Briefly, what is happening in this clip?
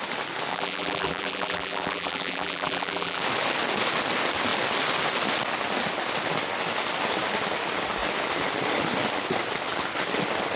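Rain falling steadily, a dense even hiss of drops.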